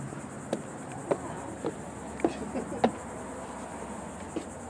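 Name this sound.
footsteps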